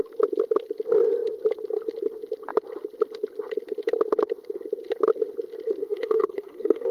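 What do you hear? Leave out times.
Underwater sound of a reef, recorded with the camera submerged: a steady, muffled rush of water scattered with many small crackles and clicks.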